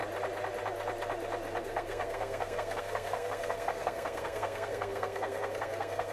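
Singer FM 2250 electric sewing machine running at steady speed, stitching the first side of a buttonhole with short, dense stitches: a motor hum with a regular ticking of the needle, starting and stopping abruptly.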